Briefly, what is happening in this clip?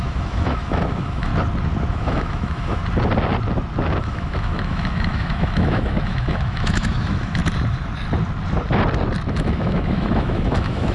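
Wind buffeting a handlebar-mounted action camera's microphone on a road bike moving at about 23 mph: a steady heavy low rush, with scattered short clicks and knocks over it.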